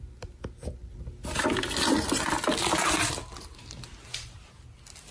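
Plastic vacuum-sealer bag crinkling as the sealed bag is picked up and handled, starting about one and a half seconds in and lasting about two seconds, after a few faint clicks.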